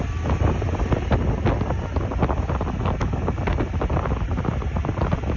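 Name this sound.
motorboat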